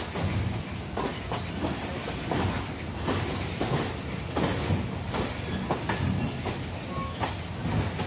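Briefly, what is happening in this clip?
Passenger train rolling over rail joints and points, heard at an open coach window, as it gathers speed leaving the station: a steady rumble with many sharp wheel clicks and knocks.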